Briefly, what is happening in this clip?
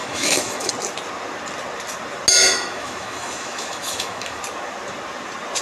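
Metal kitchenware clinking and tapping: a utensil knocks against a steel vessel and its lid in scattered small clicks.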